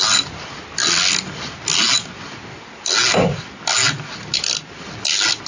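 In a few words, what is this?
ratchet wrench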